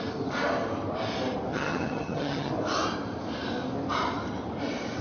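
A man panting hard, out of breath after running the beep test. Heavy, gasping breaths go in and out about once a second.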